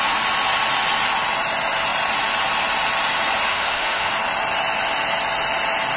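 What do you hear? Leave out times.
Electric heat gun switched on, its fan motor whining with a steady rush of air.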